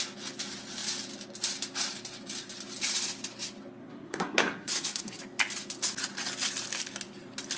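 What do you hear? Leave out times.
Aluminium foil crinkling as it is folded and pressed around a small paper cup. The crackling comes in dense, irregular handfuls for most of the time.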